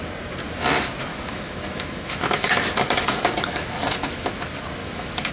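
Small clicks and short rustles of cardboard strips being handled and pressed onto a foam fuselage, with a cluster of quick clicks in the middle.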